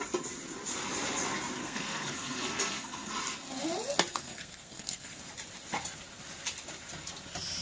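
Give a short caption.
A match struck to light a small burner on a camping gas cylinder: small clicks and scrapes.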